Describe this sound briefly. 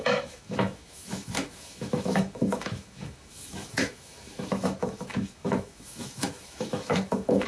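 Long, thin wooden rolling pin (oklava) rolling out yufka dough on a table: irregular runs of soft wooden knocks and rubbing against the tabletop, with short pauses between strokes.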